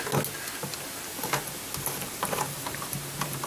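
Screwdriver turning small Phillips screws out of the aluminium top cover of a Bendix/King KX-165 avionics radio: light, irregular clicks and ticks of metal on metal, the two sharpest in the first half-second.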